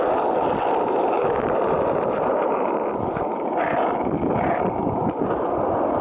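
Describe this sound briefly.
Skateboard wheels rolling steadily over rough asphalt, a continuous gritty rumble.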